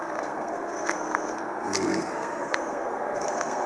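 Steady, fairly quiet outdoor background noise with a few faint light clicks.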